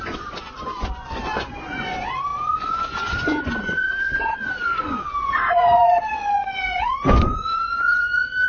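Police car siren wailing, its pitch sweeping quickly up and then gliding slowly down, over and over. A brief steady beep sounds about two-thirds of the way in, and a loud thump comes soon after.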